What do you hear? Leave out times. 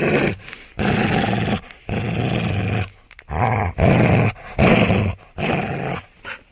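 A dachshund puppy growling at its own reflection in a mirror: a long run of short, rough puppy growls, one after another with brief pauses between them.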